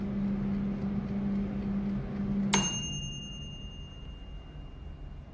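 Chef & Chef YJ-702 air fryer running with a steady hum, which stops about two and a half seconds in as its mechanical timer runs out: the timer bell dings once and rings on for a few seconds. This marks the end of the cooking cycle.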